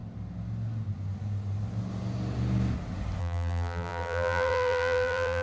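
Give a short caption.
A large vehicle engine running and revving, loud and building.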